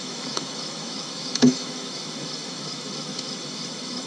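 Insects chirping in a steady high rhythm, a few pulses a second, with a light click about half a second in and a single sharp knock about one and a half seconds in as the wooden hive is worked open with a hive tool.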